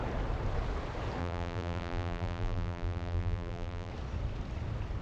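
Strong wind buffeting the microphone in a low, fluttering rumble, over a steady wash of waves.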